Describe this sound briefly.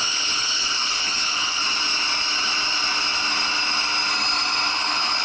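A rotating glass-cutting wheel grinding into a glass vessel pressed against it. It makes a steady high whine with squealing tones that drift slowly lower.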